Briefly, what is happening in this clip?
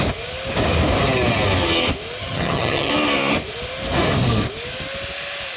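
Electric angle grinder's spinning disc grinding into a steel bar in four passes. Each time the disc lifts off the metal.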